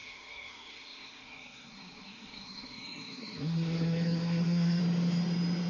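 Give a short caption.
Quadcopter drone motors spinning up with a rising whine.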